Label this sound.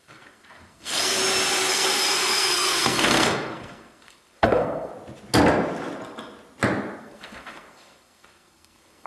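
cordless drill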